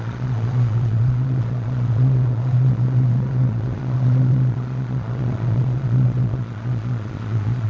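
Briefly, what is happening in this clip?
Bass boat's outboard motor running steadily at cruising speed: one constant low drone over a rush of water and wind.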